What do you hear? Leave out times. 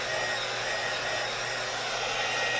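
Heat gun blowing hot air in a steady whoosh with a thin high whine, passed over a wet coat of epoxy on a tumbler to pop the air bubbles.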